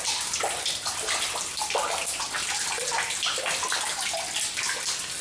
Herbeumont, Belgique - Slate quarry
Entrance of a flooded underground slate quarry, with drops falling into a lake, and distant sounds of the birds.
Herbeumont, Belgium, 17 June 2018, 09:00